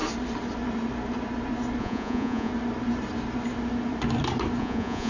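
A steady low electrical hum throughout, with a few quick plastic clacks about four and a half seconds in as the toy figures are handled.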